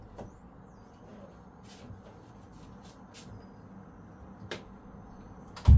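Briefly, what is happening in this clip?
A few light clicks.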